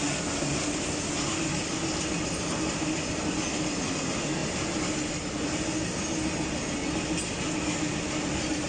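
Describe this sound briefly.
Loaded freight wagons of a long goods train rolling past at close range: a steady rumble and clatter of wheels on the rails, with a steady droning tone running underneath.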